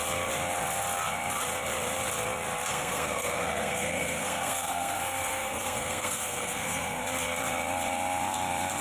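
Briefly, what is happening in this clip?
Backpack brush cutter engine running steadily while its blade cuts light grass, the engine note wavering up and down.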